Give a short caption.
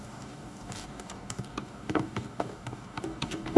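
Soft scattered scrapes and taps of a spatula against a metal mixing bowl as thick, frothy egg-pie filling is poured and scraped out into the pie crust.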